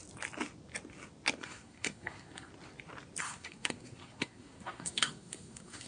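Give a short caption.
Close-miked biting and chewing of a cream-topped croffle (croissant-dough waffle): irregular crisp crackles of the flaky crust, with softer chewing between bites.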